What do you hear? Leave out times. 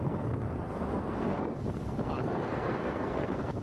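Heavy, steady wind noise on the microphone of a moped moving at riding speed, with the moped's small engine running underneath.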